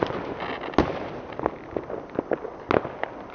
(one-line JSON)
{"title": "Olsztyn, New Year - New Year fireworks", "date": "2008-01-01", "description": "New Year celebration. Fireworks, people shouting. Some talks near microphone.", "latitude": "53.77", "longitude": "20.44", "altitude": "118", "timezone": "Europe/Warsaw"}